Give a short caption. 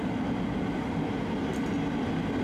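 The Sunrise Seto, a 285-series electric sleeper train, pulling out of the platform.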